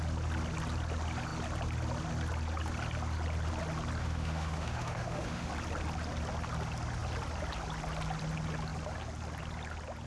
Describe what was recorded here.
Standing in streams, Aircraft hovered past, Sony PCM D50